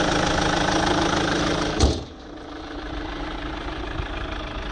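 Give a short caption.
A 2008 Daewoo Winstorm's VCDi 16-valve diesel engine idling steadily with a diesel knock, heard close up in the open engine bay.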